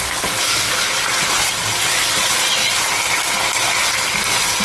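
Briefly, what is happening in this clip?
Raw lamb cubes sizzling in oil with whole spices in a nonstick pot as they are seared and stirred with a spatula. A steady frying hiss runs throughout, broken by a few sharp knocks of the spatula against the pot.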